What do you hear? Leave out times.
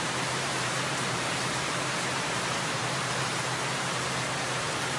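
Steady, even rainfall at night, falling on foliage, with a low steady hum underneath.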